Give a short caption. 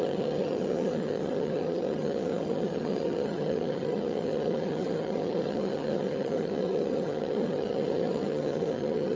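Gas forge burner running with a steady, deep rushing roar that holds at one level throughout.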